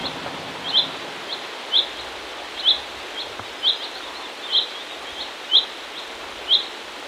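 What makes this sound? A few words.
bird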